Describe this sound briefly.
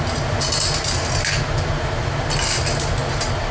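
Small plastic cat toy clicking and clinking against a ceramic tile floor as a kitten bats it around, in irregular clusters of sharp taps, over a steady low hum.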